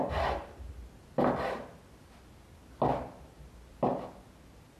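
Kitchen knife chopping through a log of dough and knocking onto a wooden cutting board: four sharp chops about a second or so apart.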